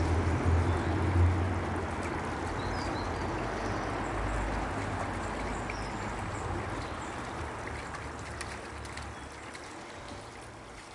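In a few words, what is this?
stream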